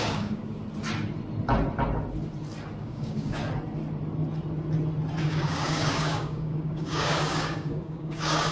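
A metal screed straightedge scraped and dragged through wet concrete in repeated strokes, each a rough swish, over a steady low hum.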